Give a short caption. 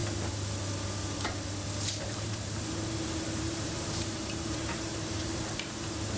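Komatsu PC290 NLC excavator's diesel engine running steadily under the constant hiss of a dust-suppression water spray. Scattered cracks and knocks come from masonry as the demolition grapple crushes the roof and rubble falls.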